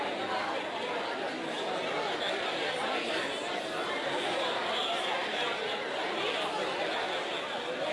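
A roomful of people chattering at once: a steady babble of overlapping conversations with no single voice standing out.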